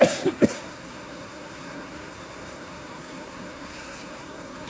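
Steady rush of a small woodland stream tumbling over rocks in a little waterfall. Near the start come two or three short, loud calls that each drop quickly in pitch.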